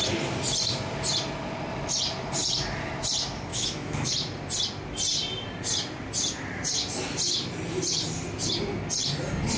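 Birds at a nest chirping: a steady run of short, high-pitched chirps, about two to three a second.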